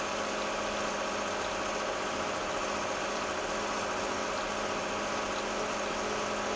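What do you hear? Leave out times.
Case 885XL tractor's four-cylinder diesel engine running while driving.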